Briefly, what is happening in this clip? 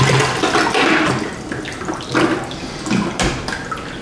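Soft toothbrush scrubbing cleanser over the painted sheet-metal body of a prewar Lionel standard gauge boxcar, with water splashing in a stainless steel sink. Scattered sharp knocks.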